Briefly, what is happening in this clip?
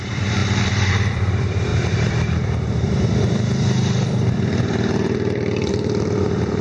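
A procession of motorcycles and motor trikes riding past one after another, their engines running continuously and swelling as each machine comes close.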